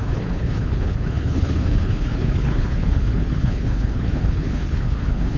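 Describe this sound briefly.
Street traffic.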